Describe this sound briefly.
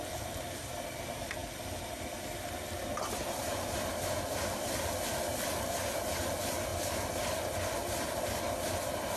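High-power Eastman Outdoors Kahuna propane wok burner running steadily under a carbon steel wok.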